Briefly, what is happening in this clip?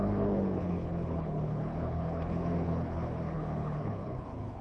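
Motor scooter engine running under way, its pitch rising and falling with the throttle.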